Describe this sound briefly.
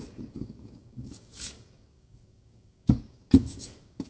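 Sheets of printer paper being handled and folded by hand: rustling, crinkling and creasing in uneven spells, with short quiet gaps and a few sharp clicks.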